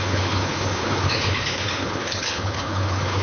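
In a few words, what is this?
frying food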